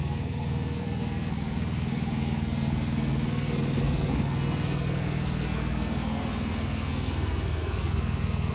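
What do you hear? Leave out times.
Wind buffeting the microphone.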